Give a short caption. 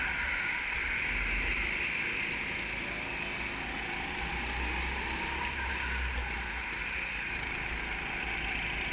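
A go-kart engine running at speed, heard from the driver's seat, its pitch rising and falling with the throttle through the corners.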